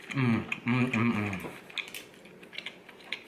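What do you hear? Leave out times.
A man's closed-mouth 'mmm' hum of pleasure in two parts while chewing a bite of char siu pork. After it come light clicks and clinks of wooden chopsticks and a black ramen spoon stirring noodles in a ceramic bowl.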